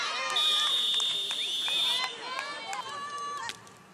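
A referee's whistle blown in one long steady blast starting about half a second in. It sounds over high-pitched women's voices shouting and cheering, which die down just before the end.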